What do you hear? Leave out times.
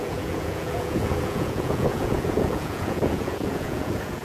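Open-sided safari truck on the move: a steady rumble of engine and road noise, with wind buffeting the microphone.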